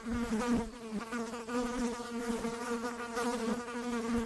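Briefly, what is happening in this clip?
A fly buzzing in flight.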